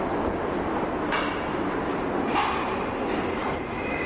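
Subway train running, a loud steady rumble with a couple of short knocks and a high steady squeal coming in past the middle.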